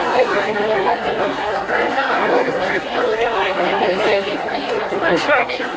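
A crowd of people chattering, many voices talking at once, cutting in suddenly out of silence at the very start.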